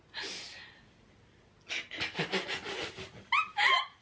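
Hearty laughter: a breathy burst, then a run of quick panting laughs, and two short high-pitched squealing laughs near the end.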